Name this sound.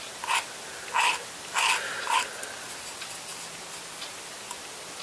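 hand file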